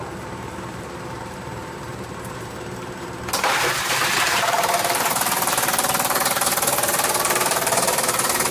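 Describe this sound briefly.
Drum wood chipper running with a steady machine hum.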